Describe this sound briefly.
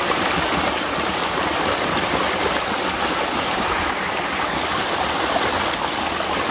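Stream water rushing steadily.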